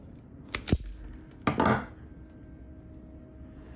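Self-adjusting wire stripper (Klein Katapult) squeezed twice on 12-gauge wire, stripping the insulation off the conductor ends: each stroke is a quick cluster of sharp snaps, the two about a second apart.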